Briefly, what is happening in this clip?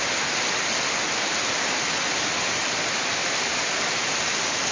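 Steady rain falling on banana leaves, grass and a puddled yard: an even, unbroken hiss.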